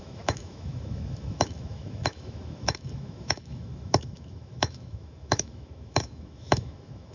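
Claw hammer striking the bare circuit board of a PNY Turbo Attache USB flash drive against a concrete slab: about a dozen sharp strikes, evenly paced at a little under two a second.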